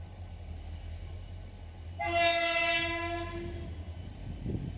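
Freight train's horn sounding one blast of about a second and a half, a little over two seconds in, over a low steady rumble from the approaching train.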